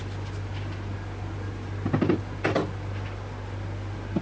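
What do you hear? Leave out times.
Scattered knocks and taps on a wooden side-table box as wooden plugs are fitted into the screw holes in its top, over a steady low hum.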